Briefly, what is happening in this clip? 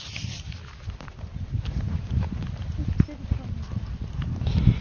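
Footsteps on dry, cracked mud: a scattered string of small clicks and scuffs over a low rumble.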